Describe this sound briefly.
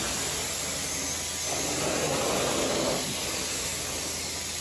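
Carpet-cleaning hot-water extraction machine running with a steady hum.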